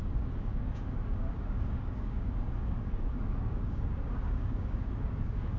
Kopli, Tallinn, Estonia - On the tram from Balti Jaam to Kadriorg
Young people discuss relationship issues
12 June, 14:34